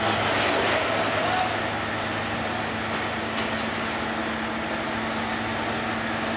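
Truck-mounted mobile crane's engine running steadily with an even drone while the crane lifts.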